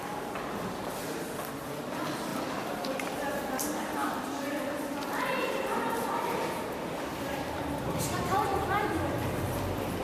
berlin, underground station charlottenburg
recorded nov 14th, 2008.
Berlin, Germany, 29 April 2009